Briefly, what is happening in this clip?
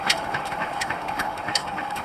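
Single-cylinder diesel pumpset engine starting up.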